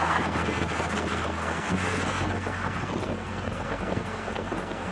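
A car driving along a street, heard from the passenger seat with the side window open: a steady rush of wind and road noise over the engine's low hum, which changes pitch about two seconds in.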